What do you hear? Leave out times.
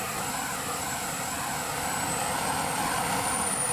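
Turbine engine of a large RC sport jet model running with a steady high whine over a roar.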